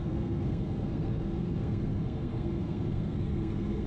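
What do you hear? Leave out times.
Cabin noise of a Boeing 777-300ER's landing rollout: a loud, steady rumble from the GE90 engines and the wheels on the runway that slowly dies away as the aircraft slows.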